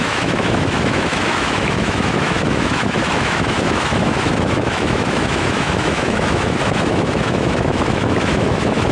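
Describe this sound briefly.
Steady wind buffeting an action camera's microphone, with water rushing and splashing along the hulls of a Weta trimaran sailing at speed.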